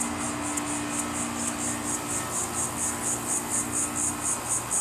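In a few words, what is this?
insects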